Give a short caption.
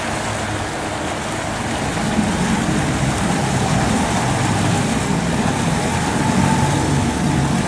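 Twin outboard motors on a small catamaran motorboat running at speed, with the rush of spray and wash from the hulls.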